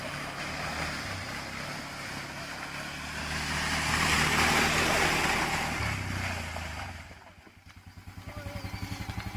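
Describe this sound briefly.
Small 80cc quad bike engine running and revving over a muddy track, its pitch rising and falling with the throttle.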